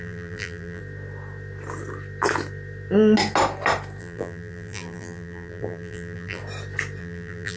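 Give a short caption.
A ceramic mug and plate clink and knock on a table now and then, with quiet stretches of faint hum between them.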